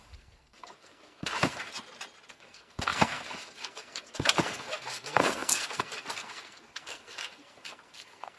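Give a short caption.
Thuds of a person landing and bouncing on an outdoor trampoline mat while doing flips, irregularly spaced.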